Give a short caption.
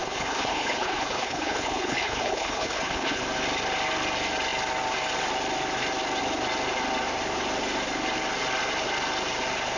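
HH-65 Dolphin helicopter hovering: its twin turboshaft engines and rotors run at a steady loud level, with a steady whine over the rotor noise.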